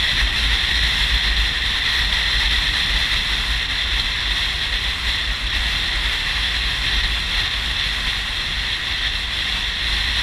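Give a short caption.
Touring motorcycle under way at steady road speed: constant wind rush on the microphone over the engine and tyre noise, with a deep rumble underneath.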